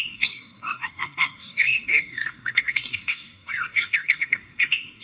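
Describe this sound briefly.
Small pet parrots chirping and chattering.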